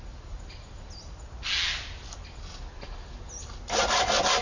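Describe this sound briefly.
Hand saw cutting through wood in quick back-and-forth strokes.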